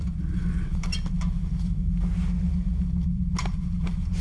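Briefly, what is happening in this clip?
Ambient chirping.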